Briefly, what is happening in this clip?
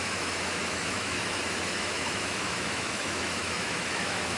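Steady, loud mechanical roar of slaughterhouse machinery, with a low hum underneath.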